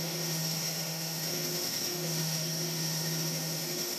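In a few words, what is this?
wood lathe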